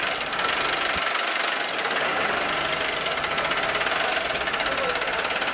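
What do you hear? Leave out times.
A Jeep's engine running under the overlapping chatter of a crowd, in an underground car park.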